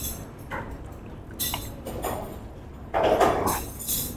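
Steel knife and fork scraping and clinking on a ceramic plate while cutting through pork ribs, in scattered short clatters. The loudest cluster comes a little after three seconds in.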